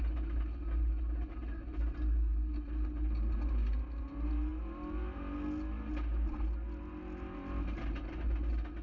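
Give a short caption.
Rally car engine heard from inside the cabin under hard acceleration. It revs up through the gears in repeated rising sweeps, each cut off by a gear change, over a heavy low rumble from the road.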